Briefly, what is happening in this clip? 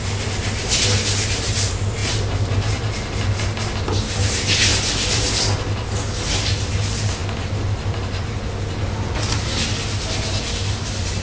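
Pencil scratching on paper in strokes of shading.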